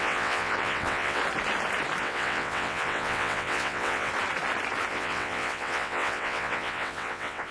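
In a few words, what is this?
audience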